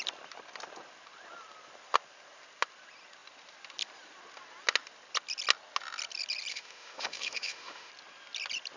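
Rubber rear-windscreen seal squeaking in short runs as it is worked into place with tyre levers, with several sharp clicks of the levers against glass and metal, most of them around the middle.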